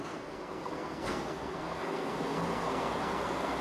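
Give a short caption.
Diesel railcars running in a station: a Stadler Regio-Shuttle RS1 diesel multiple unit's engine running and building up as it pulls away.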